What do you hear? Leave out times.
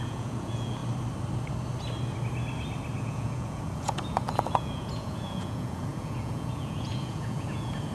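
Small birds chirping and calling over and over, over a steady low rumble.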